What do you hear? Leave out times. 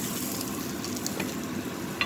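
Lamb chops sizzling in a hot grill pan.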